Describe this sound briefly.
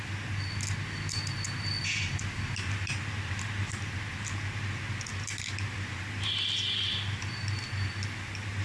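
Small precision screwdriver turning the retaining screw of an M.2 SSD into a laptop's motherboard standoff: faint scattered clicks and metal-on-metal scraping, with a couple of brief high squeaks.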